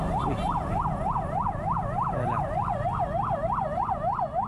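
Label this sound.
siren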